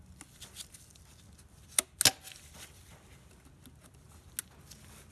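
Pliers working a spring hose clamp on a turbo coolant hose: three sharp metallic clicks, two close together about two seconds in and one more near the end.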